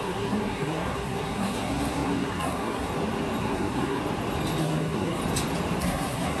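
Steady engine and road noise heard from inside a moving city bus, with a low engine drone that shifts a little in pitch.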